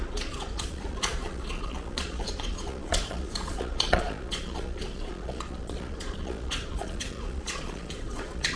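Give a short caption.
Close-miked eating of ripe jackfruit: the soft yellow bulbs pulled apart by fingers and chewed, with many small wet clicks and smacks of the mouth. A steady low hum lies underneath.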